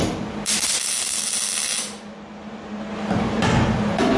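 MIG welder crackling through a plug weld on sheet-steel rocker panel: a short burst, then a steady crackle for about a second and a half, over the welder's low hum. Near the end come two sharp knocks.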